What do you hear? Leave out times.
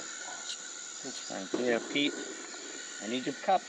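Steady high-pitched insect chirring.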